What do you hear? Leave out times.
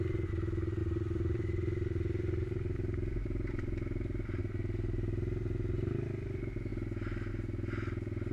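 Stomp pit bike's new 125cc Lifan single-cylinder four-stroke engine, still being run in, running steadily at low revs.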